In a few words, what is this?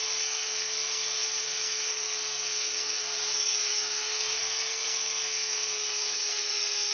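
angle grinder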